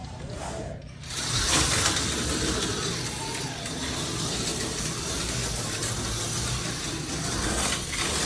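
Tyco HO-scale slot car's small electric motor running on the track, a steady hissing whir that starts about a second in.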